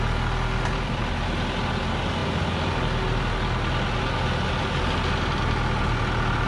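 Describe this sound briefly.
Diesel engine of a loaded Dongfeng logging truck running steadily at low speed as it crawls over rocks in low gear.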